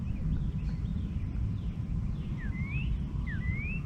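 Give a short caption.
Wild birds calling.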